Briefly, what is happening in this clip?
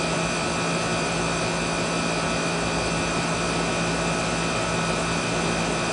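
Outdoor central air-conditioner condensing unit running: a steady hum with several constant tones over the rush of air from its top fan.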